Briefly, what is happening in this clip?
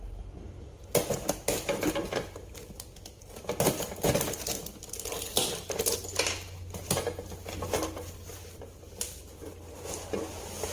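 A cardboard parcel being opened by hand: plastic packing tape ripped and peeled off the box.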